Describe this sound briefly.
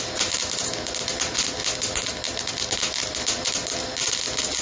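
Wire-feed welder arc-welding a steel exhaust hanger bracket.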